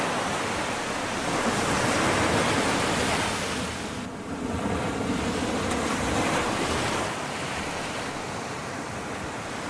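Ocean waves washing ashore: a steady rush that swells and eases every few seconds, with a lull about halfway through.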